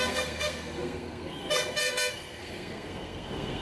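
A vehicle horn honking on a city street: a sounding at the start, then three short toots in quick succession about two seconds in, over a steady rumble of traffic.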